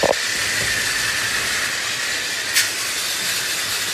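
Battery-powered toy train running along a plastic track with a faint, steady motor whir and hiss. A sharp click comes about a third of a second in, and a brief hiss near three seconds in.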